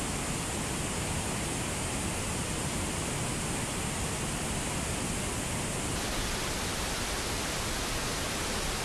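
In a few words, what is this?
pink noise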